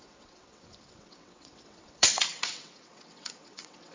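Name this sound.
air rifle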